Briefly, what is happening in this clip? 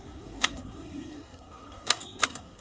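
Antique manual typewriter being typed on: sharp keystroke clacks, coming irregularly in quick runs with short pauses, over a steady low rumble.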